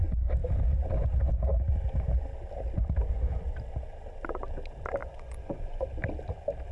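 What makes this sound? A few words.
underwater water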